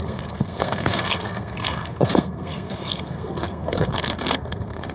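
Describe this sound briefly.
Close-up chewing and biting of a soft bread roll, mixed with the crinkle and rustle of a plastic bag and paper wrapper being handled.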